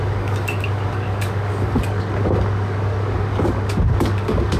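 Steady low hum with light clicks and small knocks scattered through it, the loudest knock about four seconds in.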